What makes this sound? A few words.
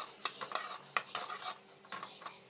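spatula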